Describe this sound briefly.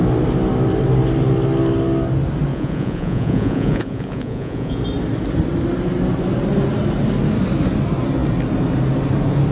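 Indistinct voices over steady traffic noise.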